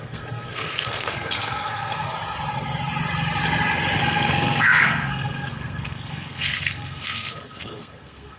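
Animal calls: a drawn-out whining call swells to a sharp cry about four and a half seconds in, with a few short harsh calls around it.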